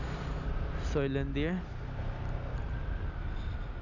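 Motorcycle riding at speed: a steady low wind rumble on the microphone with the engine underneath. A short voice is heard a little over a second in.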